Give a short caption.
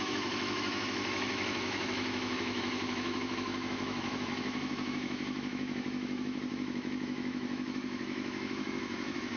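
1999 Yamaha R6's inline-four engine idling steadily.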